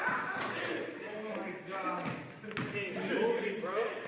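Basketball bouncing on a hardwood gym floor during play, with players' voices and short high squeaks near the end.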